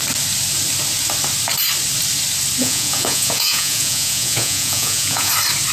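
Minced garlic and onion frying in butter in a pan, a steady sizzle with a few sharp clicks and pops spread through it, with flour just added.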